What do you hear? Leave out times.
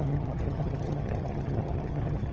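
Steady low rumble of wind on the microphone on a moving motorcycle, with small motorcycle and scooter engines running underneath in traffic.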